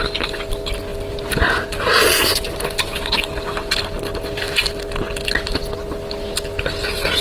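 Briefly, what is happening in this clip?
Close-up eating sounds of bullfrog in sauce: wet chewing, sucking and small clicks of the lips as the meat is pulled off the bones, with louder slurps now and then. A faint steady hum runs underneath.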